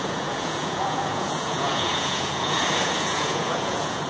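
Steady urban traffic noise: a continuous, even hum of road traffic.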